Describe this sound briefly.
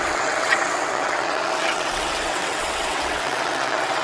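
Paddlewheel aerator churning the pond water: a steady rush of splashing with a steady hum underneath.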